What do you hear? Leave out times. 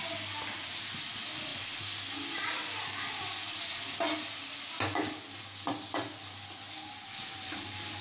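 Sliced onions frying in oil in an aluminium kadai with a steady sizzle.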